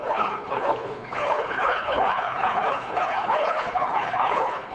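Many dogs barking and yipping at once, a steady din of overlapping barks with no break.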